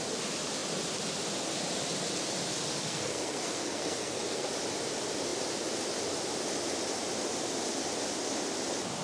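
High river water pouring over a concrete weir: a steady, full rush of white water.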